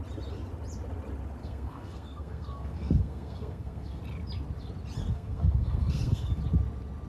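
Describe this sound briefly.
Birds chirping in many short high calls over a low, gusty rumble of wind.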